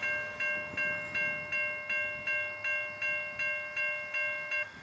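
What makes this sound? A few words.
crossing bell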